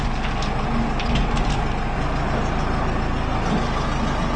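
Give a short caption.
A backhoe loader's engine runs while crushed stone pours from the front bucket into a timber form.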